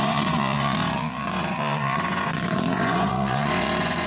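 Hero Glamour motorcycle's 125 cc single-cylinder engine revving through a short open pipe fitted in place of the stock silencer, its pitch rising and falling several times as the throttle is blipped.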